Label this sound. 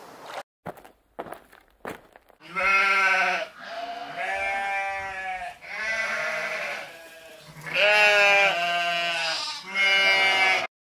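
sheep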